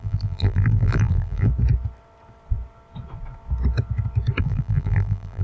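Computer keyboard typing: a quick run of dull, thudding keystrokes, with a pause of about a second near the middle before the typing resumes.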